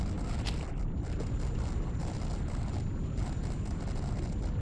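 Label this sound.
room tone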